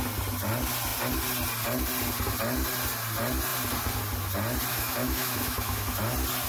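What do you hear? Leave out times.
VW Golf 2.0 TSI turbocharged four-cylinder engine revved while standing.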